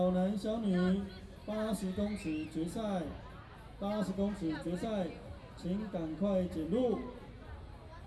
金峰鄉正興介達國小, Taitung County - Walking around the school
School and community residents sports competition, Cheer cheers